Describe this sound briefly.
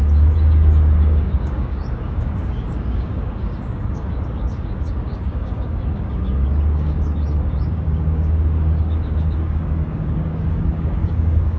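Outdoor spring ambience: small birds chirping now and then over a low rumble that swells and fades several times.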